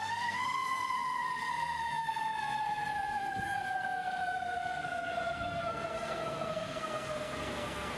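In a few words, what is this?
siren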